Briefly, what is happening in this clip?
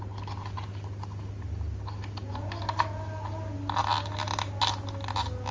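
Hard plastic parts of a toy tracked excavator clicking and rattling as they are handled and pried apart.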